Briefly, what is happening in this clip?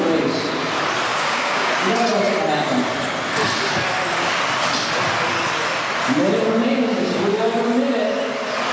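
Several 2WD modified-class electric RC buggies racing together on a carpet track: a steady, continuous blend of motor and drivetrain noise from the pack.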